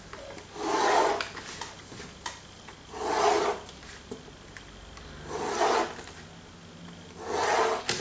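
A pencil rubbing across drawing paper along a drafting-machine ruler: four strokes, each about half a second, roughly two seconds apart. A few light clicks follow near the end.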